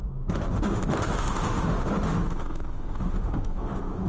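Violent car crash at the dashcam car: a sudden loud impact about half a second in. About four seconds of loud, distorted crash noise follows.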